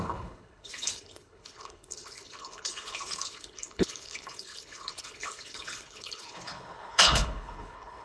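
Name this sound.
pouring water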